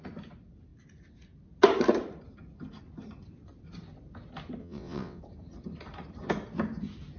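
Wooden knocks and rubbing as the guitar body is handled against its wooden jig and locating blocks. There is one sharp knock about one and a half seconds in, then lighter taps and scrapes.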